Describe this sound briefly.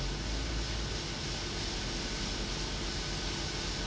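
Diesel engine of a silo tanker truck pulling away.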